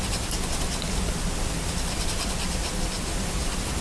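Felt-tip pen marking paper in short strokes and dabs while drawing small dots for eyes: faint, scratchy little taps at irregular moments.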